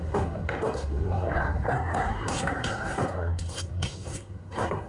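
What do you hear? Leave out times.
Large fish knife chopping a trevally on a wooden cutting block: a run of irregular, sharp knocks as the blade strikes through the fish into the wood.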